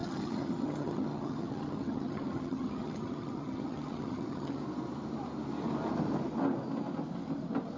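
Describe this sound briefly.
Diesel engine of a heavy earthmoving machine running.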